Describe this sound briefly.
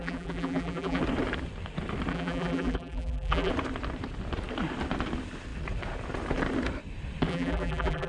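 Wind buffeting the camera microphone over the rumble and crunch of mountain bike tyres rolling fast down a rocky, gravelly dirt trail, with the bike rattling in many quick knocks over the bumps.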